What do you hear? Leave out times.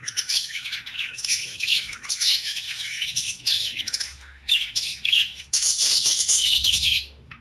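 Pet budgerigars chirping and chattering in a dense, almost unbroken stream of high calls, with a few short pauses.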